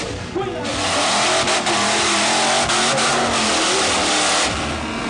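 Off-road 4x4 truck's engine revving hard, its pitch rising and falling, as the truck churns through deep mud, over a steady rushing noise.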